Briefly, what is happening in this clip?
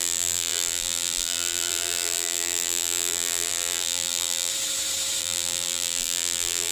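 Bench drill press with a countersink bit cutting into the steel tang of a cleaver in a run of short, uneven surges.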